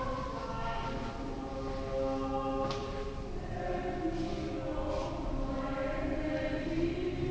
small group choir chanting a morning ritual in a chapel of the catholic cloister
international soundmap : social ambiences/ listen to the people in & outdoor topographic field recordings
22 June 2009, 12:52